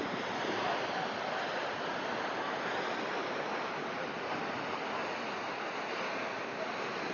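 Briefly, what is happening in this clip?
Ocean shorebreak.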